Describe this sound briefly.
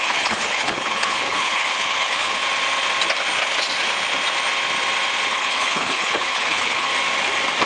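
Garbage truck with a side-loading cart tipper running steadily while recyclables and carts are dumped into the hopper, with a few sharp bangs and clatters.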